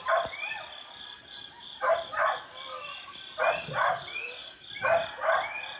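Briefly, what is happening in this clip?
Dawn chorus of animal calls: many short calls in quick runs of two to four, repeating, over a steady, high-pitched insect drone.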